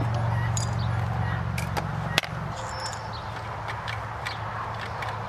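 A steady low machine hum stops with a single sharp click about two seconds in. Small clicks and short high bird chirps are scattered throughout.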